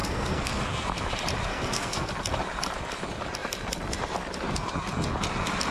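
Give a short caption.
Wind buffeting an action camera's microphone while moving along a trail, with a quick, irregular ticking over it.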